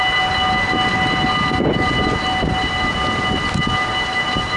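Dutch level-crossing bells ringing steadily while the half barriers come down, with a few low knocks and rumbles about two seconds in.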